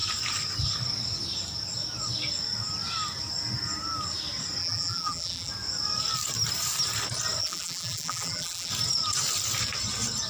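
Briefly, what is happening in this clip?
Outdoor rural ambience: small birds chirping repeatedly over a steady high-pitched insect drone.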